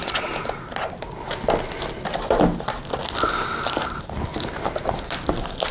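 A small product box being opened by hand: faint crinkling and rustling of its packaging, with scattered light clicks and taps.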